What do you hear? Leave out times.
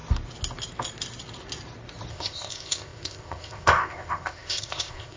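Handling noise from a thick coax cable being looped by hand through a ferrite toroid: irregular small clicks, taps and rubbing as the cable and its metal connector knock and slide.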